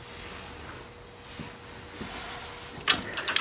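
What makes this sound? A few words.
ratchet wrench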